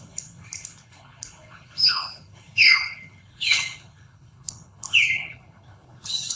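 A series of five short, high animal calls, each sliding down in pitch, coming about a second apart, with a few faint clicks between them.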